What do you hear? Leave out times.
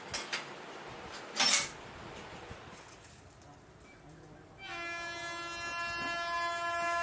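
An Indian Railways WAP7 electric locomotive's horn sounds two long blasts.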